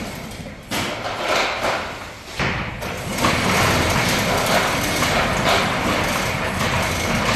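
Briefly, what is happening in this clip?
Clanks and thumps of steel roll-up garage door hardware being hung and fitted.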